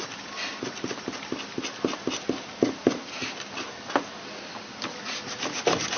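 Pencil eraser scrubbing along the edge of a card in faint, short, quick strokes, rubbing the glued paper napkin off the cardstock underneath.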